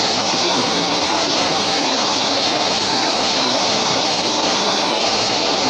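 Steady, even hiss of background noise with no speech and no distinct events.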